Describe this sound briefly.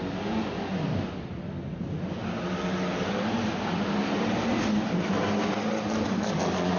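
Rally car engine revving hard, its note rising and falling again and again.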